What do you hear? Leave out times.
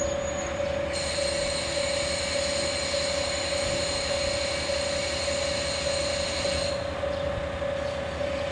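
JR KiHa 40 and KiHa 47 diesel railcars running steadily with a hum as the train comes to a stand at the platform.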